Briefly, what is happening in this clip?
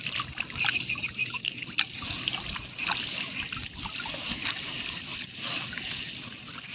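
Shallow creek water sloshing and trickling around a fine-mesh fishing net as it is gathered in.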